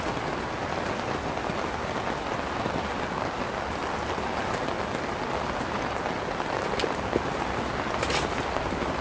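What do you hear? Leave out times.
Steady rain falling, with a few isolated sharp clicks.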